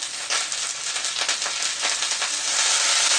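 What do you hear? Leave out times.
Kale sizzling in hot grapeseed oil in a cast-iron skillet.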